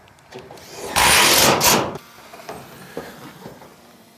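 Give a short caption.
Roofing screw gun driving screws through steel roof panels in three spells.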